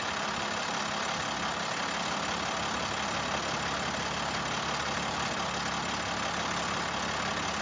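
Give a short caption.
International DT466E inline six-cylinder turbodiesel running in the truck's engine bay.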